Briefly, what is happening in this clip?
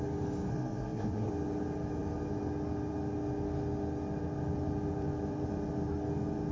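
Z2N electric multiple unit Z 20788 standing at the platform, its on-board equipment humming steadily with several held tones.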